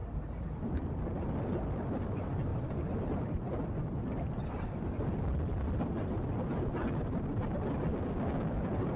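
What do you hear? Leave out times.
Heavy wind rush over the microphone with a vehicle engine running underneath.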